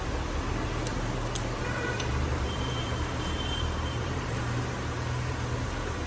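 Steady low background rumble, with a couple of faint clicks about a second in.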